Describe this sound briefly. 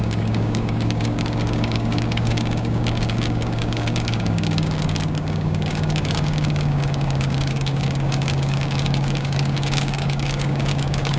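Steady low drone of a car's engine and road noise heard inside the moving vehicle, shifting slightly in pitch a few times.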